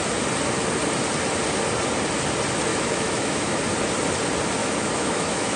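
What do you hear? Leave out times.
Heavy sudden downpour: a steady, dense hiss of rain.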